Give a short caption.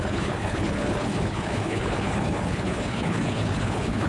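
Kobelco SK200 excavator's diesel engine running steadily under working load, with a thin hydraulic whine and occasional clanks as the bucket digs and spreads loose soil.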